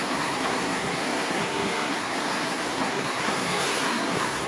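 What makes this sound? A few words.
river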